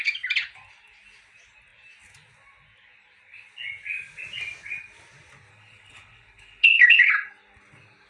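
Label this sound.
bird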